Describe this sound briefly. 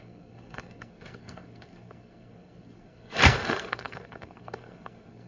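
Brown kraft packing paper handled in the hands, giving faint scattered crinkles and small clicks.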